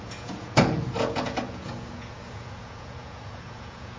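A single knock about a second in, followed by a quick run of light clicks, then only a low steady hum.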